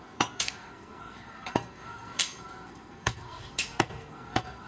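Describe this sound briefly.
Butcher's cleaver chopping goat ribs on a wooden log chopping block: about fifteen sharp chops at an uneven pace, some in quick pairs.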